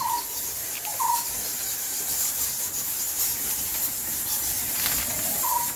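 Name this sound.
bat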